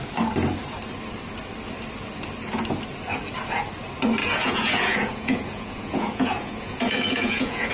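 Spatula stirring and scraping watery masala gravy in a metal pan, with scattered clinks of utensils. Two louder bursts of noise come about four and a half and seven seconds in.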